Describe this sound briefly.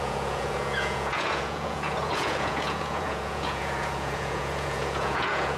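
A John Deere hydraulic excavator's diesel engine running steadily while its bucket and thumb break up a wood-frame building, with several sharp cracks of splintering wood and crashes of falling debris.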